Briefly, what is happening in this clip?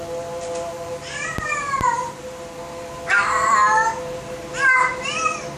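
Female domestic cat in heat calling for a mate.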